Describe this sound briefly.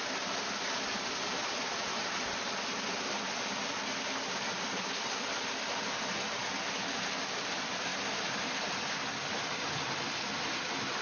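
Water pouring from a swimming pool's cascade feature and splashing into the pool: a steady rush of falling water.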